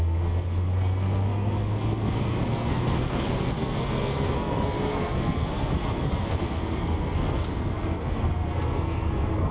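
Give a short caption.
Porsche 912's flat-four engine running on a downhill mountain road.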